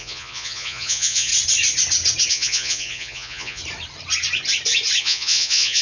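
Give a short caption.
A flock of zebra finches calling over one another in a continuous high chatter, busier in several stretches.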